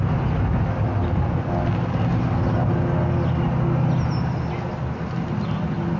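Car engine idling, a steady low hum, with a few faint, short high chirps over it.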